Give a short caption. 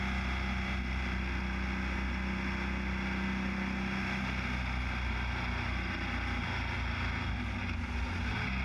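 Formula Vee racing car's air-cooled Volkswagen flat-four engine at racing speed.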